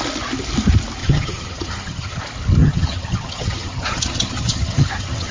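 Water trickling steadily, with a few low thumps about one second and two and a half seconds in.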